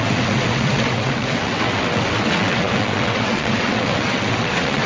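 Steady hiss of light rain falling, with a faint low hum that fades out about a second in.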